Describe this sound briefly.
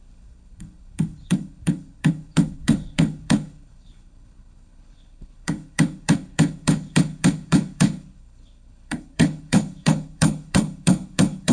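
Claw hammer driving small nails into a frame of pine pallet-wood planks.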